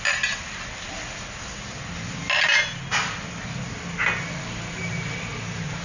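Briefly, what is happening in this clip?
Plates and a spoon clinking and knocking against an aluminium cooking pot as sliced vegetables and tomatoes are tipped in, in scattered bursts.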